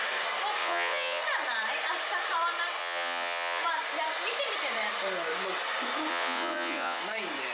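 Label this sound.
hair dryer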